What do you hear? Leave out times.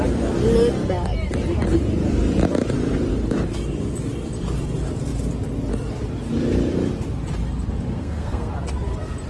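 Indistinct voices in the background over a steady low rumble.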